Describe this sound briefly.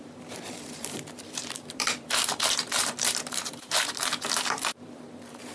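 Slime and clay handled by hand at close range.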